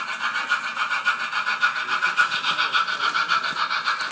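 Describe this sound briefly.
Sn3 model steam locomotive's DCC sound decoder chuffing in a quick, even rhythm as the engine pulls a train.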